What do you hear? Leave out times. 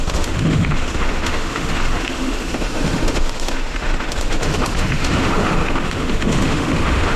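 A bicycle in motion: steady rolling noise with frequent clicks, knocks and rattles from the bike.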